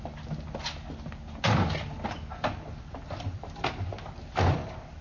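Two door slams about three seconds apart, the first a car door shutting, with lighter knocks in between.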